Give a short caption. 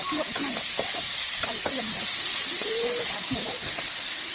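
Eel pieces frying with chili in a hot wok: a steady, loud sizzle, with a metal spatula clicking and scraping against the pan as the food is stirred.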